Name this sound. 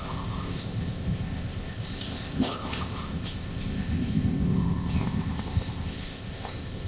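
rooster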